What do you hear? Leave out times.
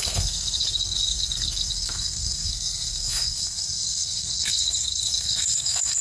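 Steady high-pitched chorus of insects trilling in the grass, pulsing in places.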